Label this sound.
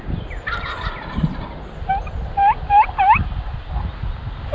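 turkey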